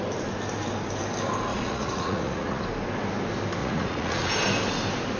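Distilled water squirted from a plastic syringe into a small plastic bottle of soil sample, faint, in two short spells about half a second in and near the end, over a low steady hum.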